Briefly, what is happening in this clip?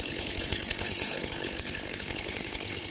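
Stihl MS 661 C-M two-stroke chainsaw running at a low speed.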